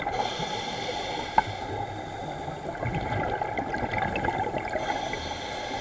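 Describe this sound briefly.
Scuba diver breathing through a regulator, heard underwater through the camera housing.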